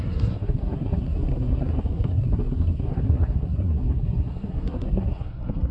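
Wind buffeting the microphone on a moving bicycle, over a low rumble of tyres on the path, with many small clicks and rattles.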